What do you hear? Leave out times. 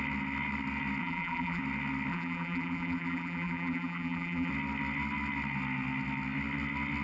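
Tricopter's three electric motors and propellers whining steadily, recorded from the onboard camera, the pitch dipping and rising slightly with throttle changes.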